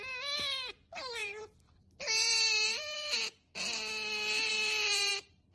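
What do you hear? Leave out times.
A young animal crying in a run of high, wavering whines.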